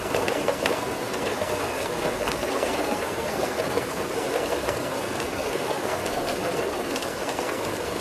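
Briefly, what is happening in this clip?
Steady rain falling, a continuous hiss scattered with the ticks of individual drops.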